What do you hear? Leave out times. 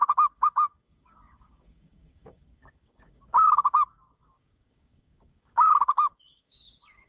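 Zebra dove (local perkutut) singing.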